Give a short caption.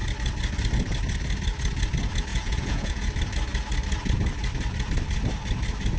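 A heavy engine running steadily at a low, even pitch, with no speech over it.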